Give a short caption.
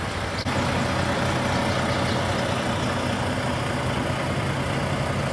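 Diesel engines of semi trucks idling in a stopped line, a steady low hum.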